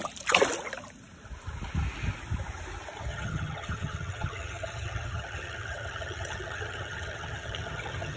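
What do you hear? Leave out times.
Water sloshing and splashing, broken by several brief sharp knocks and rustles.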